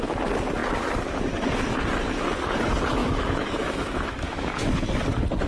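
Mountain bike rolling over a rough, rutted dirt trail: tyre rumble with irregular knocks and rattles from the bike, and wind on the microphone.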